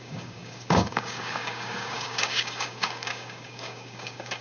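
One sharp knock about a second in, then faint rustling and small handling sounds of paper-backed fusible web and fabric.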